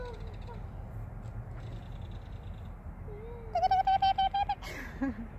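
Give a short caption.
A young child's voice making short playful calls that rise and fall.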